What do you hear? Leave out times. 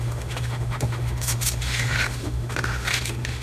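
Small dog eating from a paper plate: irregular wet licking, smacking and chewing noises with the odd click against the plate, over a steady low hum.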